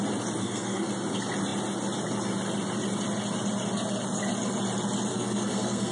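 Steady low hum of aquarium equipment running, with a light hiss over it.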